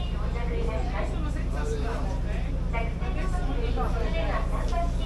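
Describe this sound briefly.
A ferry's engine running with a steady low drone, and people's voices talking over it.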